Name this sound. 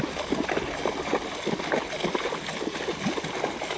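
horse hooves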